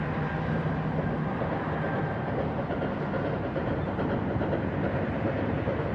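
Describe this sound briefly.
DM&IR 332, a 1906 2-8-0 Consolidation steam locomotive, chugging hard up a grade with a train of passenger cars. Its working sound grows gradually louder.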